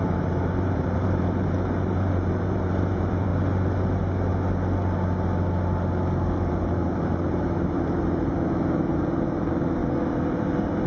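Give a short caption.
Land Rover Defender 110's 300Tdi four-cylinder turbodiesel, heard from inside the cab, accelerating up through the gears.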